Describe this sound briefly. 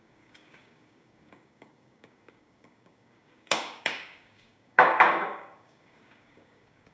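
Seasoning being added to a bowl of flour.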